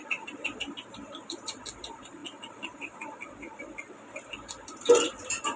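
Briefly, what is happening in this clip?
A beagle puppy's claws clicking and tapping on the plastic floor of its wire cage as it scrambles about.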